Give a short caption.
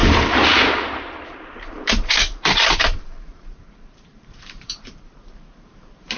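A single gunshot fired from inside a small wooden hunting blind, loud and sharp.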